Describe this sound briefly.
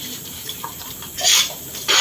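Several dogs eating rice from plastic bowls on a concrete floor, with a few short bursts of eating noise and bowls knocking against the floor.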